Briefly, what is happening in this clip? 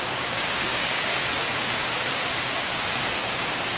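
Gentle surf washing on a sandy beach: a steady, even hiss with slow slight swells in level.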